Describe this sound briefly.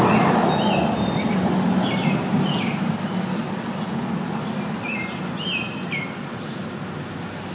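Outdoor ambience.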